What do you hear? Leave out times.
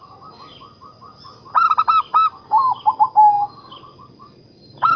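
Zebra dove (perkutut) cooing.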